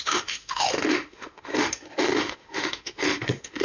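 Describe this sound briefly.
Thin ice with shaved ice frozen into it being bitten and chewed: rapid, dense crunching and crackling.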